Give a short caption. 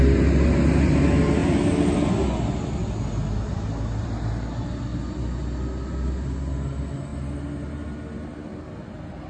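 Passenger train running through the station on overhead-wired track.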